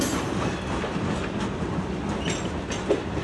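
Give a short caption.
Loaded freight train cars rolling steadily past at close range: a continuous rumble of steel wheels on rail, with repeated sharp clicks and clatter as the wheels pass over the rail joints.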